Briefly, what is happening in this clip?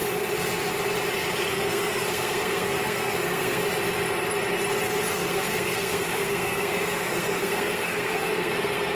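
Wood lathe running with a steady motor hum while a hand-held chisel cuts a spinning wooden table leg, giving a rough scraping hiss as shavings come off.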